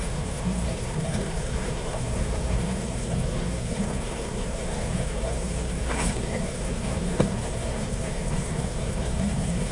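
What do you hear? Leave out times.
Small plastic and metal clicks as smartphone parts are handled and fitted into a phone frame.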